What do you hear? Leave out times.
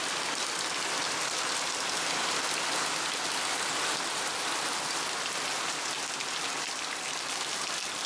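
Heavy rain falling steadily on a paved patio and garden, splashing on pots and leaves and into standing water, as a dense even patter.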